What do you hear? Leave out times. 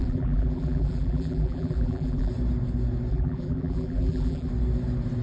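A steady low rumble with a constant low hum, unchanging in level.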